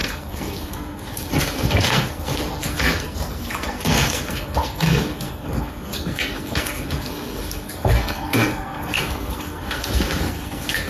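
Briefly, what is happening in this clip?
Eating by hand: fingers squishing and mixing curry-soaked rice on metal platters, with chewing and lip smacks, heard as irregular short wet clicks and smacks.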